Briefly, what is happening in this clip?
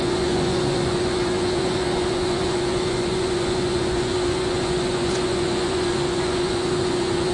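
A steady mechanical hum holding one constant tone, over an even hiss of background noise that does not change.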